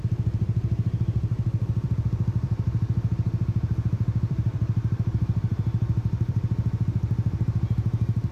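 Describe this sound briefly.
A nearby engine running at a steady idle, a constant low drone.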